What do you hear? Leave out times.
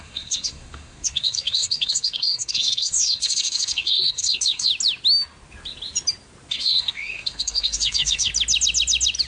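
Caged European goldfinch and canary singing: a fast twittering run of chirps, trills and buzzy notes that comes in busy bursts with short breaks between.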